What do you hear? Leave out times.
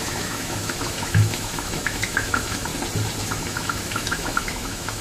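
Pestiños (dough pastries) frying in hot oil in a cast-iron pan: a soft, steady sizzle full of small crackles and pops, with a couple of light clicks.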